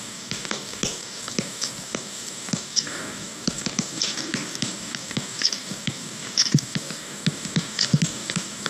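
Stylus tapping and scraping on a tablet's glass screen during handwriting: irregular short clicks, several a second, growing more frequent near the end.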